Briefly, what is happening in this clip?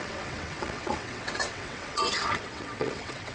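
Metal spoon scraping and clinking against a steel bowl and a metal cooking pan as fried fish heads are scraped into simmering dal and stirred in. Irregular sharp clinks.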